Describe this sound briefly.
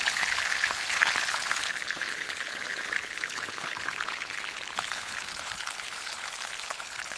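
Fish frying in hot oil, a dense crackling sizzle.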